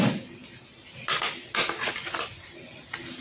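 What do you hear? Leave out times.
A spoon scraping blended, soaked bulgur wheat out of a plastic blender jar into an enamel bowl: about ten short, irregular clicks and scrapes of the spoon against the jar and bowl.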